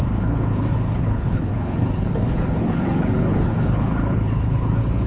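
Engine of a homemade three-wheeled all-terrain motorcycle running steadily while riding, a constant low drone.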